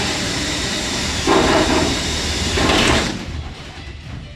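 Aluminium deck sheet scraping and sliding against the race car's chassis tubing as it is worked into place, with two louder scrapes about a second and a half and three seconds in, then quieter.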